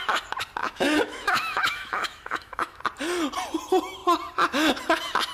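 A man bursts into loud, hearty laughter, breaking out suddenly. It goes in quick repeated bursts whose pitch rises and falls.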